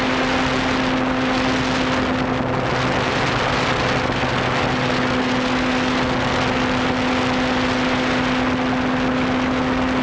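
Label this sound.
model airplane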